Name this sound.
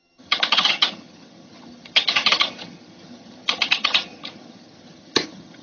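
keyboard typing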